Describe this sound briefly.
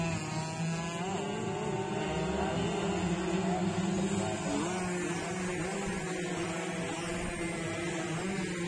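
Yamaha F1ZR two-stroke underbone racing motorcycles running flat out on a street circuit, several engines at once, their pitch sweeping up and down as they accelerate and pass.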